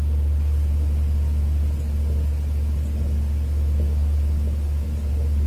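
A steady low hum in the recording's background, with no speech.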